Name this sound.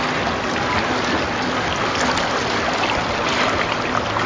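water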